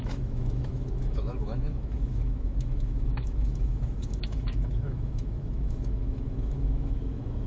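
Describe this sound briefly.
Steady engine and road noise inside a Toyota Rush's cabin as it drives along at speed.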